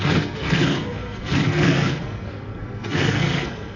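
Richpeace manual edge-binding sewing machine stitching binding onto a quilted mat in short runs, about half a second to a second each, with brief pauses between, over a steady motor hum.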